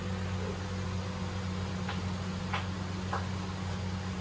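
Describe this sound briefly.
Steady low mechanical hum.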